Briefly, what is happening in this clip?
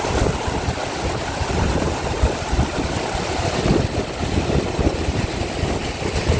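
Steady rush of water noise, typical of heavy rain pouring down in a mountain storm, with wind gusting on the microphone as uneven low thumps.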